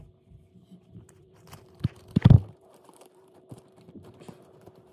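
Cardboard toy box and packaging being handled, rustling and crinkling, with a few knocks; the loudest knocks come about two and a half seconds in.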